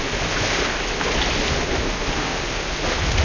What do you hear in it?
Marseille - NagraVI + QTC50
Sea, Waves, Field-recording